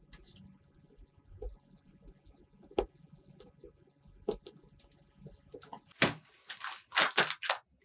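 Nail clipper snipping and tearing lime peel, with a few sharp, isolated clicks and soft squishes of the wet rind. Near the end comes a louder run of crinkly rustling.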